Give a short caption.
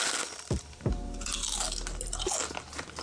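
Doritos tortilla chips crunching as they are bitten and chewed, in irregular bursts.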